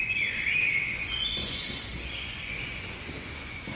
Aronia, Italy. Early morning - blackbird, lonely walker.
Italy, street, blackbird, footsteps, Arona